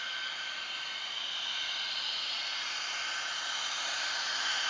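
Saab AJS-37 Viggen's Volvo RM8A afterburning turbofan running at taxi power: a steady high-pitched whine over a rushing hiss, growing a little louder near the end.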